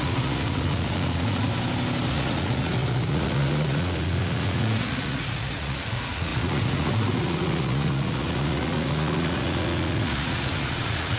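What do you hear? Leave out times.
Twin-turbo Ford Cleveland V8 of a De Tomaso Pantera running on a chassis dyno at 6 psi base boost, the engine speed rising and falling several times.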